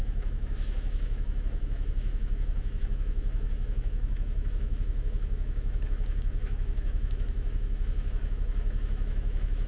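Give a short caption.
Steady, loud low rumble of a motor vehicle's engine running, with no clear changes or separate events.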